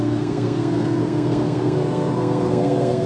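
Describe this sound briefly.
Lightning Sprint car engine running at steady revs, an even engine note that holds its pitch.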